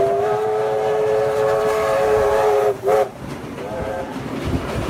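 NSWGR C36 class steam locomotive 3642 sounding its steam whistle: one long blast of about three seconds, then a short toot, with a fainter toot about a second later, over the noise of the passing train.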